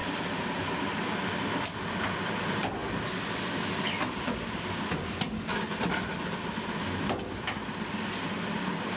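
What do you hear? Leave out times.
Posimatic EV5000 twin-head filling machine running: a steady mechanical noise with a faint steady tone, broken by frequent irregular sharp clicks and knocks as the nozzles work and the containers move along the conveyor.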